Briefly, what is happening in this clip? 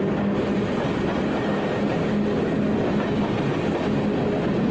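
A long freight train of coal cars rolling past, with steady wheel-on-rail noise throughout.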